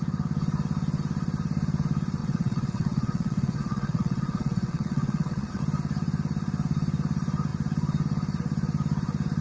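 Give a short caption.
GroundHog LH500 tracked mini dumper's engine idling steadily at a constant speed.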